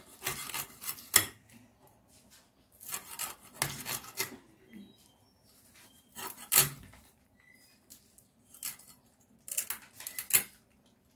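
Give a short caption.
Hilsa fish being sliced into steaks on a bonti, the fixed upright Bengali kitchen blade.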